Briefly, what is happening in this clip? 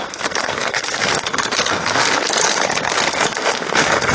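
Clear plastic bag crinkling and rustling as hands rummage through it for a tool.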